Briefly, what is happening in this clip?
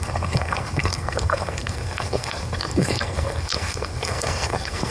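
Dachshunds licking a newborn puppy clean: faint wet licking and smacking clicks, scattered and uneven.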